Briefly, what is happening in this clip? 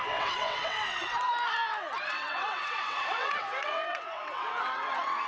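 A crowd of spectators cheering and shouting encouragement to runners, many voices overlapping with some long held yells. It opens with a loud, close burst of noise.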